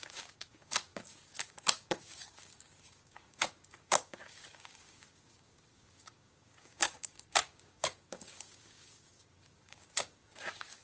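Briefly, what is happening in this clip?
Fluffy slime being squeezed, poked and pressed by hand, giving irregular sharp pops and crackles in clusters with short quiet gaps.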